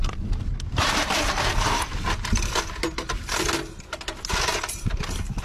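Metal clinking, scraping and rattling of a linked cartridge belt being handled and loaded into an M2 Browning .50-calibre machine gun, in irregular bursts with a denser rattle about half a second in and again near the end.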